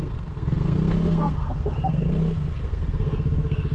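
Motorcycle engine running at a steady pitch that swells and eases, as the bike is ridden up a slope of loose brick rubble.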